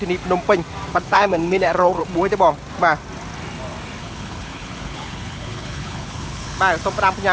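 People talking over steady street traffic and engine hum; the talking stops for about four seconds in the middle, leaving only the traffic noise, and starts again near the end.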